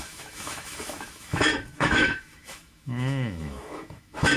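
Sharp knocks and clinks of things handled on a hard tabletop while a bubble-wrapped cardboard box is unwrapped and set down, three of them loud. Between the last two comes a short, low, falling hum from a man's voice.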